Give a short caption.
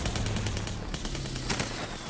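Battle-scene gunfire: rapid, continuous rifle and machine-gun fire.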